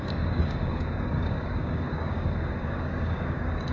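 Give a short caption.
Interior noise of an Opel car driving along: a steady low rumble of engine and tyres on the road.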